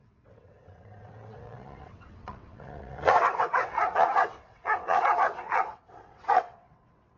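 Two large dogs confronting each other across a gate: a low growl that builds, then rapid aggressive barking in two quick bursts, and one last bark about a second later.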